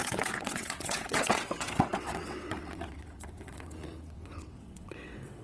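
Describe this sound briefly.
Clear plastic toy packaging being crinkled and handled by hand.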